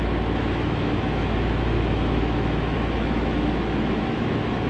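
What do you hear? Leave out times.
Higashiyama Line N1000 series subway train drawing slowly into the station, a steady rumble with a faint steady hum over it.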